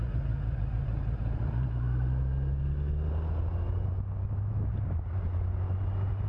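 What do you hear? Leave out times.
Motorcycle engine running under way with wind noise.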